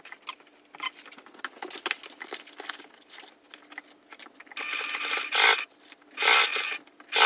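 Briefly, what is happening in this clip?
Stiff canvas and waxed-canvas bag panels rustling and sliding as they are handled.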